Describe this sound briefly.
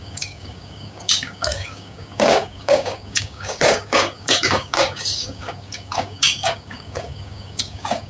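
A person chewing food, with irregular sharp clicks and crunches from the mouth.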